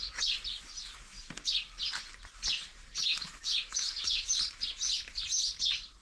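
Many small birds chirping together: a dense, continuous chatter of short, mostly falling chirps, several a second and overlapping.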